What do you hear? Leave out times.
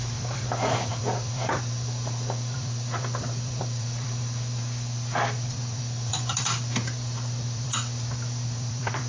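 Scattered clicks, taps and brief rustles of an aluminium curtain track and small plastic parts being handled and set on a wooden table.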